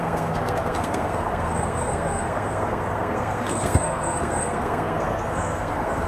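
Outdoor ambience: a steady background rush, with a small bird singing strings of short, high chirps from about a second in, and a few faint clicks.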